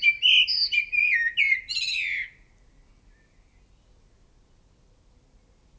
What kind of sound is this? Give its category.
Soundscapes > Nature